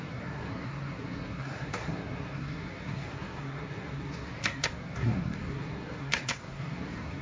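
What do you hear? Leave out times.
Pneumatic upholstery staple gun firing sharp shots, some singly and some in quick strings, over a steady machine hum.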